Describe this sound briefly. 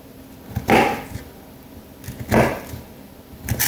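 Knife cutting a strawberry on a plate.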